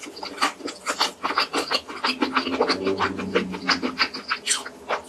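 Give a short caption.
Close-miked chewing of crispy breaded fried chicken: many irregular sharp crackles of the crust being crunched.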